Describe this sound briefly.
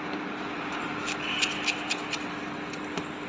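Steady mechanical hum in the background.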